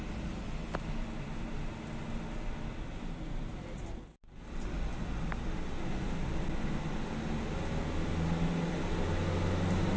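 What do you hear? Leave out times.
Medium-size intercity bus on the move, heard from inside: a steady low engine hum and road noise, with a few faint clicks and rattles.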